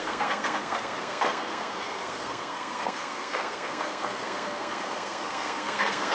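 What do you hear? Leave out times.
Volvo tracked excavator's diesel engine running while its bucket crushes and drags sheet metal and building debris, with irregular crunching and clanking crashes throughout.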